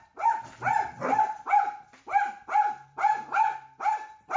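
Small dog barking rapidly and repeatedly, high-pitched and really loud, about two to three barks a second without a break.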